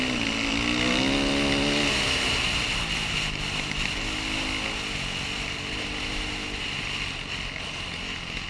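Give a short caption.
Dirt bike engine heard close up from a helmet-mounted camera while riding.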